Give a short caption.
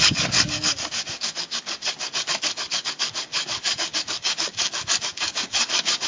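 A hand-held blade sawing back and forth through a thin wooden stick of a stick-built door, in quick, even strokes.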